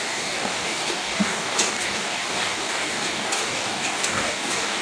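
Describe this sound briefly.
A steady hiss with scattered small clicks and wet smacks from people eating rice and pork by hand from a metal tray.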